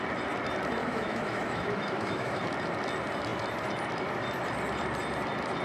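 Model railroad freight cars rolling steadily past on the layout track, giving a constant running noise of wheels on rail with faint ticking from rail joints.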